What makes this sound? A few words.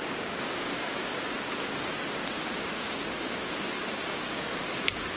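stream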